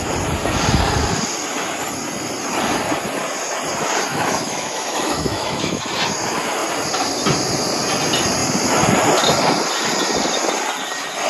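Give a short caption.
Hand-held gas torch burning with a steady rushing hiss that swells and eases at times.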